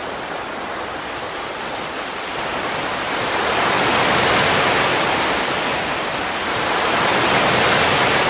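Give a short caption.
Sea waves.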